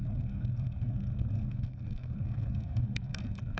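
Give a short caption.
Steady low rumble of wind on a handlebar-mounted action camera's microphone and mountain-bike tyres rolling over a gravel forest track.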